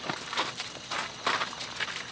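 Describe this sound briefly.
Irregular crunching and rustling.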